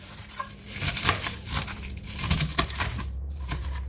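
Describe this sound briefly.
Chef's knife cutting through raw cabbage leaves and knocking on a bamboo cutting board in irregular strokes.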